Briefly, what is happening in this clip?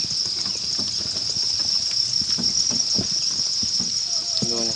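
Dense chorus of hundreds of farmed crickets chirping in a steady high-pitched trill.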